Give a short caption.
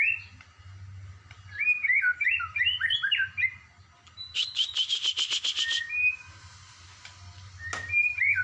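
A caged white-rumped shama (murai batu) singing. Loud, varied whistled phrases, some gliding, come in bursts with short pauses between them, mixed with harsh, fast rattling trills.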